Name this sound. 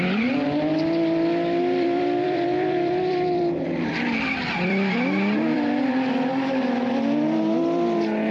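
drift car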